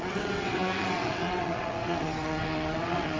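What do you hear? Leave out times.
Two-stroke petrol chainsaw running at high revs while cutting palm fronds.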